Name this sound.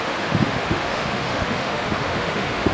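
waterfall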